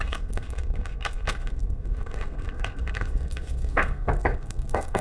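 A deck of oracle cards being shuffled by hand: a run of quick papery flicks and snaps of card stock, with a cluster of louder snaps near the end.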